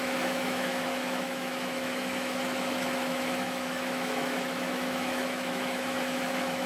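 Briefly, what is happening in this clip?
Gardner Denver air compressor running, a loud steady hum over a hiss.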